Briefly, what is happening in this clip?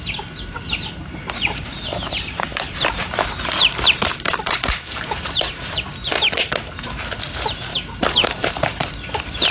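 Chickens in the background.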